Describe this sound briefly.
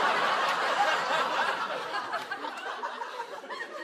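Audience laughing.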